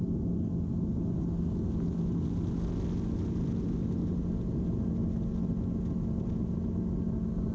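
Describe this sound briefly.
A camera drone's motors and propellers humming steadily, heard from its own onboard microphone, over a low rumble.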